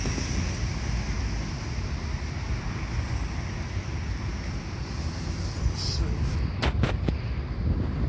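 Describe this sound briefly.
Steady low rumble of city traffic at a busy square, mixed with wind buffeting the phone's microphone.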